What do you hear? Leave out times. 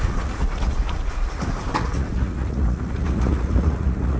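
E-mountain-bike ride on a gravel road.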